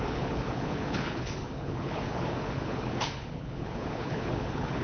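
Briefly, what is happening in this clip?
Steady noise of a glassblowing studio's fans and equipment.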